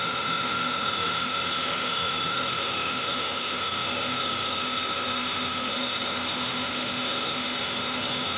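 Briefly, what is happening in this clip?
CNC wood lathe's saw-blade cutter, spun at 3000 RPM, cutting a turning wooden baseball bat blank: a steady machine noise with a continuous high tone running through it.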